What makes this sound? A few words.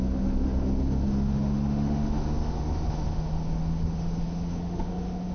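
car engine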